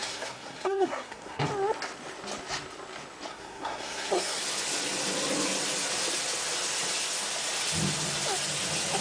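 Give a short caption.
Newborn golden retriever puppies nursing, with small squeaks and whimpers.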